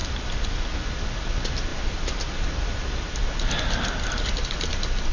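Computer keyboard being typed on: light, scattered keystroke clicks with short pauses between bursts.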